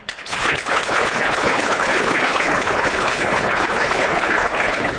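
Audience applauding, a steady patter of many hands clapping that builds up in the first second and tails off near the end.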